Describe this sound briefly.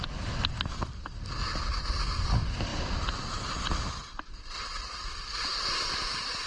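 Skis hissing and scraping over groomed snow on a downhill run, with wind buffeting the camera microphone and scattered sharp clicks.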